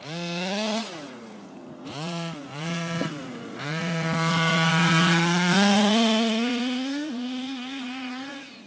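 Small two-stroke engine of a radio-controlled off-road buggy revving in four short blips, then held at high revs for about five seconds with a slight rise in pitch as the buggy drives across the grass. It fades away near the end as the buggy moves off.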